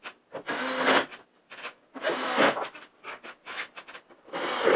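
Irregular short bursts of scraping and rubbing with light knocks, about six in all, from hands working screws and parts inside a cabinet.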